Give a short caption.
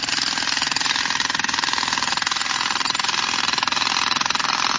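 Jackhammer chiselling into rock around geodes, running steadily for a long stretch.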